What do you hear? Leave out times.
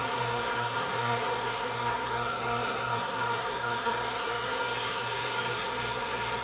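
Planer-moulder running steadily with a constant motor hum, its moulding knives milling an elliptical profile along a shutter louver board as it feeds through.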